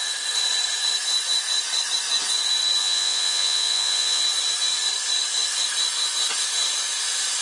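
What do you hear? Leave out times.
Air-acetylene torch with a number 3 tip burning steadily: a loud, even hiss with a steady high whistle running through it. The flame is preheating an aluminium joint for brazing.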